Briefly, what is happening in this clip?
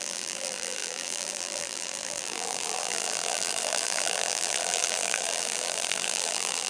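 The program dial of a 1964 Miele Automatic 416 washing machine clicks as it is turned.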